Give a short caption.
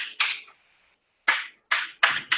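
Chalk writing on a blackboard: about a dozen short scratching strokes and taps as a word is written.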